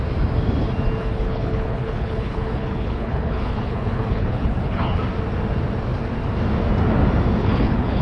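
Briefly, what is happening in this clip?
Steady low rumble of a large ro-ro passenger ferry under way as it comes in.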